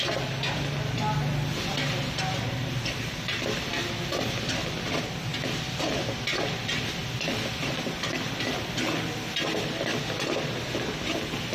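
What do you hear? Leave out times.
Metal spoon stirring chayote strips frying in oil in a metal pot, with many irregular clinks against the pot over a steady sizzle.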